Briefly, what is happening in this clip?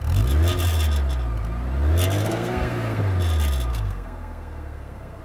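Alfa Romeo GTV 2.0 Twin Spark's 16-valve four-cylinder engine revved while standing still, heard at the tailpipe. It gives a series of throttle blips, each climbing sharply and dropping back more slowly, with short spells of idle in between.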